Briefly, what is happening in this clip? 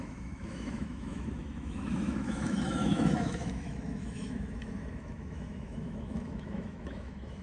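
ARRMA 6S brushless RC monster truck driving off across gravel.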